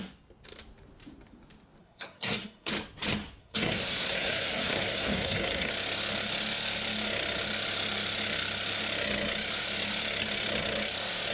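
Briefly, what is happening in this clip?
Cordless reciprocating saw with a carbide blade cutting through a rear suspension lateral link bolt that is seized in its bushing. It starts in short stop-start bursts.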